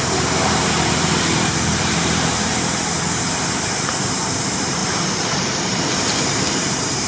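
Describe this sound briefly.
Steady outdoor forest ambience dominated by a continuous high insect drone.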